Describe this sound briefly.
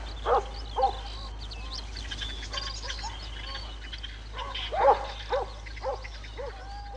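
A pack of hunting dogs barking and yelping, many short calls one after another.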